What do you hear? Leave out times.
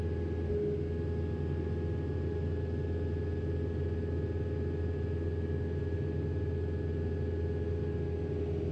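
Excavator's diesel engine running at a steady speed, heard from the operator's seat while the bucket is held still over the egg.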